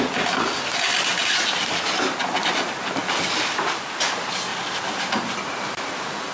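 Small clicks, taps and rubbing as gloved hands push the upper radiator hose onto the radiator neck and set its hose clamp; several close clicks in the first two seconds, then only a few fainter taps.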